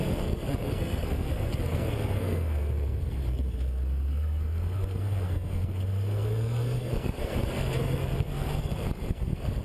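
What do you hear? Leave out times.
Porsche engine heard from inside the cabin while the car is driven hard, its pitch repeatedly climbing under acceleration and dropping back as the driver lifts off, several times over.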